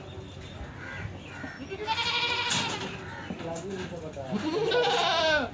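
A goat bleating twice, two wavering, quavering calls each about a second long. A single sharp click falls during the first call.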